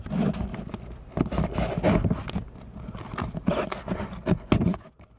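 Hands scraping and rustling against a cardboard shipping box, picking at its label and packing tape, in a run of uneven scrapes and knocks that dies down near the end.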